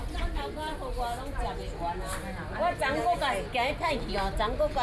Sanxia District, New Taipei City - Morning